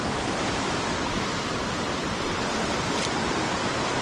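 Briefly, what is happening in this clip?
Fast, shallow river rushing over a cobble riffle: a steady, even rush of water, with a few faint high ticks now and then.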